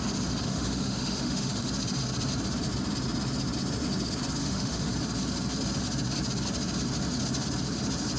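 Gas stove burner running under a pot of soup: a steady rushing hiss with a low rumble underneath.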